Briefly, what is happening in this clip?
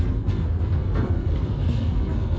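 Autorack freight cars rolling past at close range.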